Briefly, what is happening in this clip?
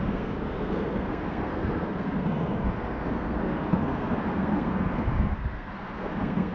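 Steady engine rumble with wind noise on the microphone; a low hum swells and fades a few times.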